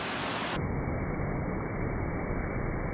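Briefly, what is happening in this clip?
Mountain creek cascading over boulders, a steady rush of water.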